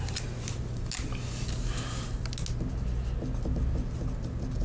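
Light clicks and scrapes of a trading card and a clear plastic sleeve being handled, with one sharper click about a second in.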